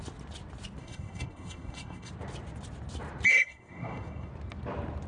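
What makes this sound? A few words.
footsteps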